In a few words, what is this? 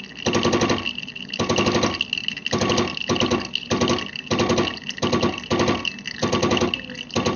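espresso machine pump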